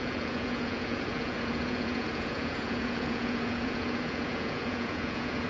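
A steady mechanical hum with an even hiss, unchanging throughout.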